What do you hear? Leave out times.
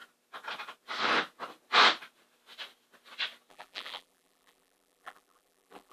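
Short scraping and rustling noises mixed with light clicks, in three bunches, from a cabinet door panel being handled and fitted onto a pull-down spice rack unit.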